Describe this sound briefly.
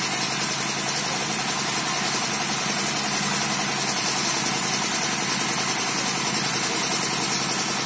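Engine-driven rice thresher running steadily under load, its motor and spinning drum making a loud, unbroken mechanical din as sheaves of rice stalks are fed in.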